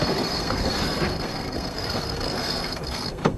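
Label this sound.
wind noise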